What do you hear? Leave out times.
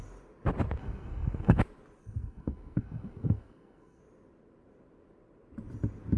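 Handling noise from a hand-held phone camera being moved and zoomed: irregular low thumps and rubbing against the microphone with a few sharp clicks, a short lull.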